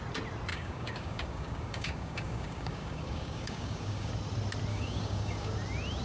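Scattered sharp crackles, plausibly the wadded paper kindling catching in a lit charcoal chimney starter, over a low steady rumble that picks up a hum about three and a half seconds in. Two short rising chirps come near the middle and near the end.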